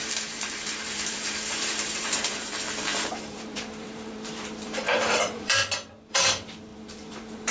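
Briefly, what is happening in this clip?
Stick (arc) welding.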